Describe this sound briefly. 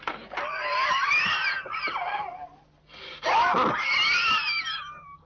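A man's violent sneezing fit.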